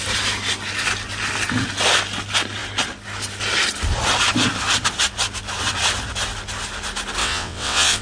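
Rag wiping the crankcase around the oil drain bung of a quad bike, rubbed by a gloved hand in many quick, irregular strokes.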